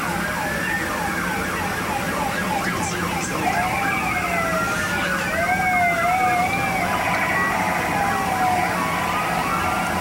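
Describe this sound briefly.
Several emergency-vehicle sirens sounding at once, overlapping.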